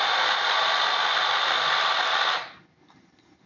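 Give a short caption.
Small electric drive motors and plastic gearboxes of toy RC cars whirring and grinding steadily under load as the cars push head-on against each other.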